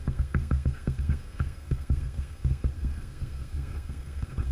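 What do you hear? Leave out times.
Corgi puppies' paws scrabbling and tapping close to a ground-level microphone.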